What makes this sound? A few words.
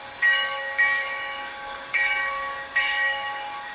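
locomotive bell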